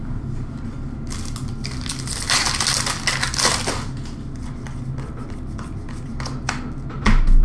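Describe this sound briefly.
Plastic wrappers of Upper Deck hockey card packs being torn open and crinkled by hand, in two spells of rustling.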